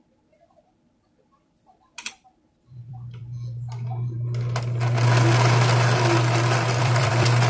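Electric household sewing machine stitching fabric: a single click about two seconds in, then the motor starts about three seconds in, builds speed over the next two seconds and runs steadily with a low hum.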